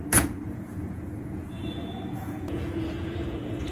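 A single sharp click of a steel spoon against a steel mixing bowl while dry flours are stirred, followed by faint stirring noise over a low steady room hum.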